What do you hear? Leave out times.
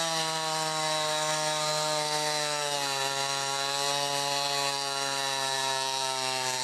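VEHPRO 5200, a cheap 50cc two-stroke chainsaw, running at full throttle on a chainsaw dyno.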